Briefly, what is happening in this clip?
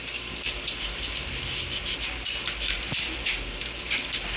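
Irregular clicking and skittering of a dachshund's claws on a vinyl floor as it plays, mixed with knocks and rattles of a tennis ball and a plastic laundry basket being nosed and shoved.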